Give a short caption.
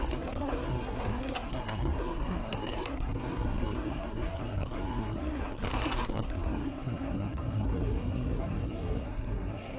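Wind buffeting an action camera's microphone as a mountain bike rides down a dirt trail, with the bike rattling over rough ground and a few sharp knocks from bumps.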